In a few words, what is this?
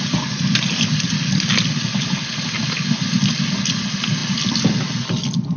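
kitchen faucet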